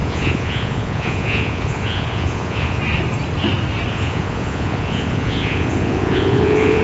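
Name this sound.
animal calls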